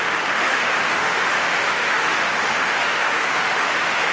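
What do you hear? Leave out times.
The choir's final chord fades away.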